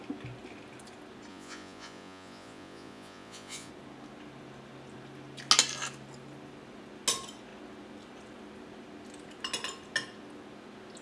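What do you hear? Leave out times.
Metal spoon and fork clinking and scraping against a ceramic plate while food is scooped up: a handful of separate clinks.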